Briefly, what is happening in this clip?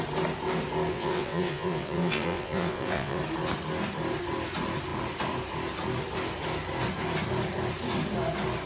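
Backpack sprayer's pump running with a steady, rhythmically pulsing hum, with a hiss of spray, as disinfectant is sprayed from the wand.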